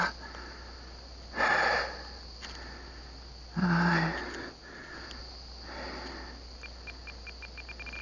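A man's voice and breath: a held 'uh' trailing off just after the start, a short breathy exhale about one and a half seconds in, and a brief voiced sigh about three and a half seconds in. Faint rapid ticks near the end.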